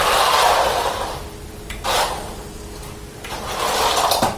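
Yuan Plan Skyline GT-R remote-control drift car driving on a hardwood floor: its small electric motor whirring and hard tyres sliding, in three bursts as the throttle is worked, with a small click near the end.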